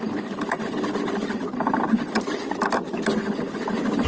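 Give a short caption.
Scattered sharp metal clicks and scrapes, about six in all: locking pliers gripping and twisting a rusted steel shock-absorber sleeve seized on its lower mounting stud.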